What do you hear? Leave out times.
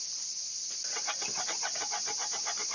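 Steady, high-pitched chorus of insects in summer foliage.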